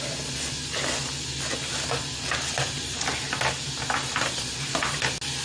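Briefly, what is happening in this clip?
Baking paper rustling and soft scattered taps as hands unroll a pastry sheet and press it into a tart tin, over a faint steady low hum.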